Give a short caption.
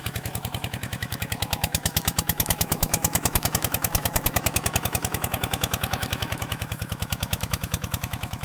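Kubota ZT 180 diesel engine running steadily, its firing strokes making a rapid, even beat that gets louder and softer a few times.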